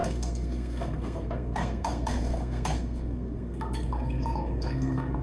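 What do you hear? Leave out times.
Metal tongs clinking against a stainless steel saucepan as fried chicken tenders are dipped and turned in sauce.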